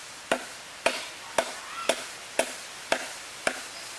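Steady chopping into a block of wood with a hand-held blade, sharp strikes at about two a second.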